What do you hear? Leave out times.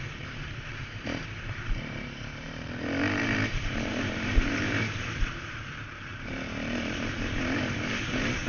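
KTM enduro motorcycle engine revving up and easing off again and again as the bike is ridden over a dirt track.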